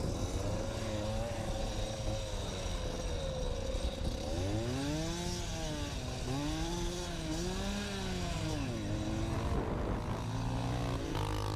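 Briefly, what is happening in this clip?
Small motorcycle engine under way, its pitch rising and falling as the throttle is rolled on and off.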